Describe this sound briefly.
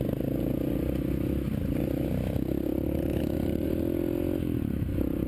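Yamaha TT-R125's air-cooled four-stroke single-cylinder engine running on a trail ride.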